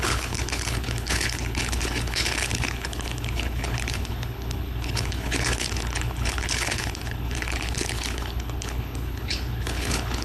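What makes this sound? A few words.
plastic bag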